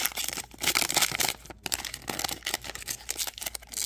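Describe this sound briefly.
A trading card pack's foil wrapper being torn open and crinkled by hand.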